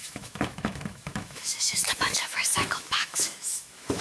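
A person whispering while handling a sheet of paper, with short rustles and scratches throughout.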